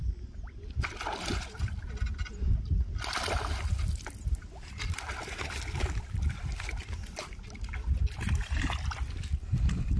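A hooked rohu splashing and thrashing at the water's surface as it is played on a fishing rod and drawn in, the splashing strongest between about one and five seconds in. A steady low rumble runs underneath.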